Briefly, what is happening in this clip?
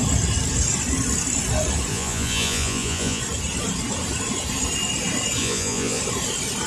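Deep-frying oil sizzling in a large karahi as dough rounds fry.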